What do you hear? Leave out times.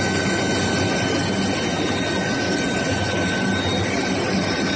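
Long-bar induction heat treatment line running: a steady industrial noise with a constant high-pitched whine and a low hum.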